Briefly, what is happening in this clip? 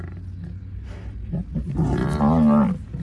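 Deep, loud animal calls from lionesses attacking a Cape buffalo and her newborn calf. The calls come in separate bouts.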